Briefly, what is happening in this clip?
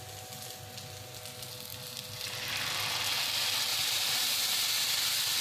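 Chopped onions, garlic and green chili sizzling in hot oil in a pan, with a spatula stirring and tapping against it in quick knocks.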